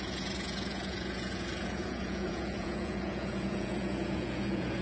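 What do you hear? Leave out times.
Diesel locomotive of a passenger train running steadily as the train moves through the station.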